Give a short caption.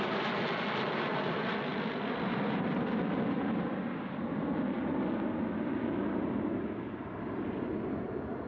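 Formation of an A-10C, a P-51 Mustang and an F-35A flying past overhead: a loud, steady jet roar with a low hum under it. A high whine holds.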